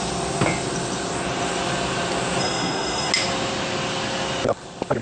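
Metal clinks of a crane hook and chain being lowered away from a heavy steel part held in a lathe chuck, over a steady machine-shop hum. One sharp clink comes about three seconds in, and a few lighter knocks near the end.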